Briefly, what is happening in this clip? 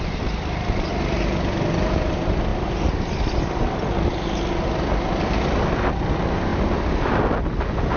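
Go-kart heard from its own seat while lapping a track: heavy wind buffeting on the microphone over the kart's running noise, with a motor tone that rises and falls through the corners and a few short knocks.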